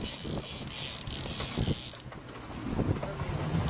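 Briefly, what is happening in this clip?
Wind buffeting the microphone aboard a small boat on a choppy sea, under a low rumble. Two long hissing rushes stand out.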